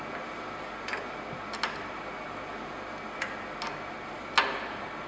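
A handful of short, light metallic clicks and clinks, about five spread out with the loudest near the end, as a spanner tightens the tool holder clamp on a centre lathe's tool post.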